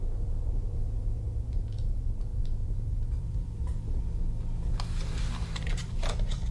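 Steady low rumble of room tone with a faint even hum. A short cluster of light knocks and rustles comes about five to six and a half seconds in.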